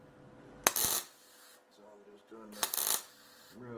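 MIG welder laying two short tack welds on a steel brace, each a brief crackling burst, about a second in and again near three seconds. The tacks are kept short to keep heat out of the part.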